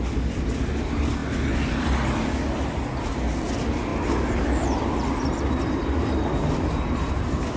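Road traffic on a city avenue: cars driving past over a steady low rumble, with passing vehicles swelling louder about one and a half to two and a half seconds in and again a few seconds later.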